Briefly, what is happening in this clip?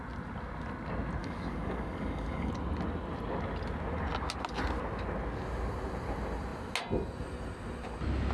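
Sukiyaki sauce sizzling as it hits the hot griddle plate under the vegetables, a steady hiss with small crackles.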